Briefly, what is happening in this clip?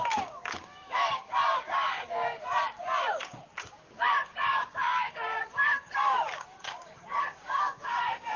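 Youth cheerleading squad, young girls, loudly shouting a cheer in unison as they march, in short rhythmic calls repeated phrase after phrase with brief pauses between rounds.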